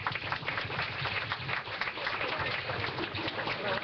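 A roomful of people applauding, a steady patter of many hand claps.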